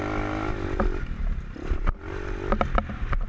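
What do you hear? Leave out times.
Honda XR70 pit bike with an 88cc big-bore kit and race cam, its small single-cylinder four-stroke engine revving up and down hard under riding. The throttle is chopped briefly several times, and the bike rattles and knocks over bumps in the dirt.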